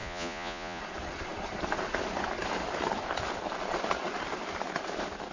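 ENGWE X20 off-road e-bike rattling and clattering as it rolls slowly down a rough dirt trail, with a steady run of small knocks and clicks. The bike has a front fork that the rider says clatters.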